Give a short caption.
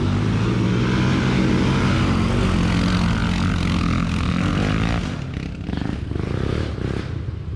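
ATV engine running under way, its revs rising and falling as the throttle is worked.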